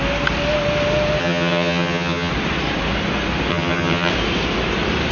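Jet engines of a Citilink Airbus A320-family airliner rolling on the ground, a steady rumbling roar with a thin whine over it, and a whine beginning to rise in pitch near the end.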